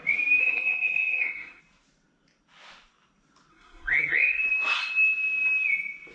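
Someone whistling two long notes, each sliding up and then held steady at a high pitch; the second is longer and steps down slightly near its end.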